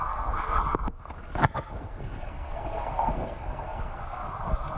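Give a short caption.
Muffled underwater noise heard through a camera's waterproof housing while snorkelling: a steady rushing of water with low rumble.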